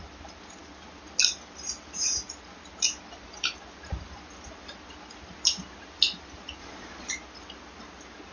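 Close-miked eating sounds: chewing with sharp, wet mouth clicks and smacks, and the soft squish of cooked rice being mixed with dal by hand, over a quiet background.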